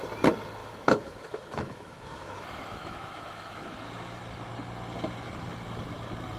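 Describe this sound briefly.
Farm tractor's engine running steadily under load as it works its way through deep mud.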